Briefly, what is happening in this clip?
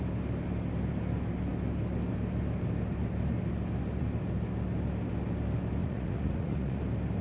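A river passenger boat's engine running steadily, a constant low hum under an even rush of water and air.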